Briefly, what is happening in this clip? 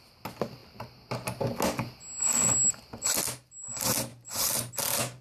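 Cordless impact driver, fitted with a socket on an extension, driving in the screws that hold a plastic cover on an ATV, in short trigger bursts.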